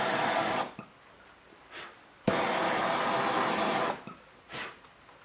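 Handheld gas torch burning through packing tape on a cardboard box. Its flame hisses loudly in two bursts of about a second and a half each, each cutting in abruptly, with quieter gaps between.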